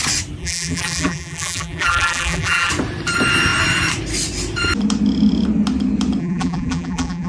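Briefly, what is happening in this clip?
Small electric RC crawler running on a wooden floor, its motor and gears whirring in short spurts, with clicks and knocks.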